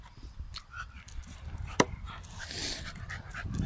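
Wooden plank scraping and knocking along tarmac as a dog pushes it, with one sharp knock about halfway through.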